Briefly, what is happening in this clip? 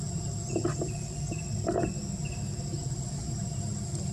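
Steady, high-pitched drone of an insect chorus in forest.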